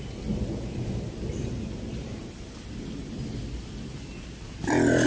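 A low, even rumble, then near the end a domestic pig grunts loudly, one harsh call of about half a second followed by a shorter one.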